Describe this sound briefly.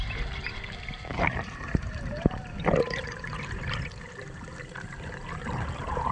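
Underwater water noise around an action camera: a steady rushing, bubbling wash as a spearfisher swims up toward the surface, with scattered sharp clicks.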